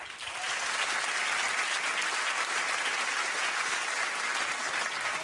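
Studio audience applauding, building over the first second and then holding steady.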